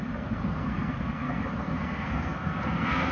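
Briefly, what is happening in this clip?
Steady distant expressway traffic rumble.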